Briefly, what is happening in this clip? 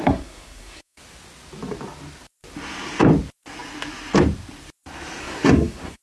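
Books being set down and pushed upright against each other on a shelf.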